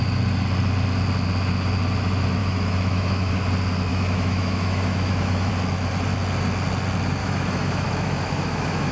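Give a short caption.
Case IH 1056 XL tractor's six-cylinder diesel running under steady load while pulling and driving a John Deere 360 trailed combine harvester as it threshes, with a steady high whine over the engine.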